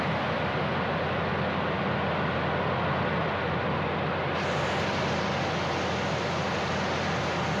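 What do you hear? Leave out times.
Steady, loud rushing noise of turbulent water splashing and churning on a puddle.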